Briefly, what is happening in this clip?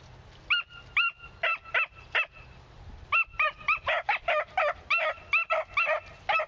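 Beagle pups barking, fast runs of short high yips with brief pauses, typical of young hounds giving tongue on a scent trail.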